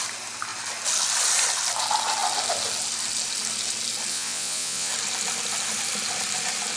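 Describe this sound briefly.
A bathroom sink's chrome tap turned on and left running in a full, steady stream. A few light clicks come first.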